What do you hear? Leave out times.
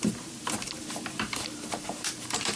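Small screwdriver tightening the screw of a terminal block on a power distribution board to clamp a wire: a run of light, irregular clicks and ticks.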